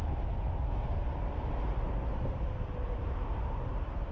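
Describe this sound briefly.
Heavy wind rush on the microphone while riding a 72-volt electric bike at speed, with a faint whine from its 3000-watt motor slowly rising and falling underneath.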